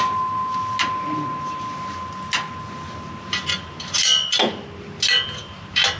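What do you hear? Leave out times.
Metal hand tools and exhaust hardware clinking and scraping while a nut is being fitted, with sharp clinks throughout.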